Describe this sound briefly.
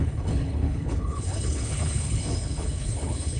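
Echizen Railway MC5001 railcar running through points and curves with a steady low rumble of the wheels, its wheel flanges squealing against the rails on and off in high patches.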